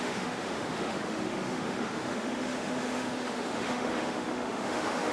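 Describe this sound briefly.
Wind and surf in a choppy inlet, with the hum of passing boats' twin outboard motors running at speed through the waves.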